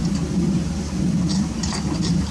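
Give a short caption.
A few light metal clicks and taps from a mounting bracket, bolt and washers being handled as the bracket is refitted to an LED light bar, over a steady low hum.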